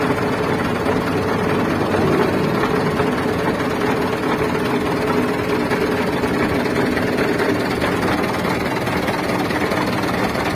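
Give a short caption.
Mitsubishi Canter HD 125 dump truck's diesel engine idling steadily, heard from beside the chassis.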